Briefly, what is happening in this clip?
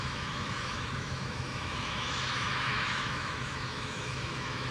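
Airliner jet engines running at taxi power: a steady whine and rumble.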